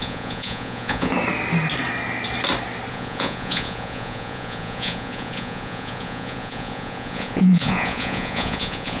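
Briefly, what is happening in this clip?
Hex screwdriver and small metal parts of a camera gimbal mount clicking and tapping as screws are turned by hand, in scattered light clicks.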